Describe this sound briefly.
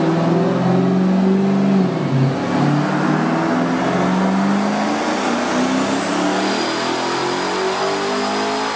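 Owner-built twin-turbo Chrysler 300C SRT8 Hemi V8 making a full-throttle pull on a chassis dyno.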